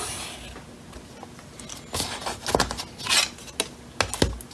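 A faint pencil stroke scratching along the edge of a plastic drafting triangle, then a scatter of light clicks and taps as the plastic triangle and ruler are lifted, slid across the paper and set down.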